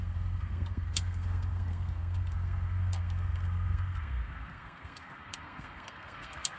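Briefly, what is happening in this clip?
A few sharp plastic clicks as wiring connectors are plugged into a GM truck's body control module under the dash.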